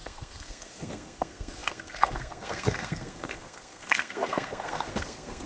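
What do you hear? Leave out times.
Canoe being paddled in toward shore: water splashing and dripping off the paddle, with irregular light knocks and clicks.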